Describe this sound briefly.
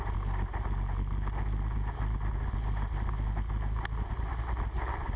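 All-terrain vehicle (ATV) engine running steadily while the quad drives through standing water, with water splashing around the tires.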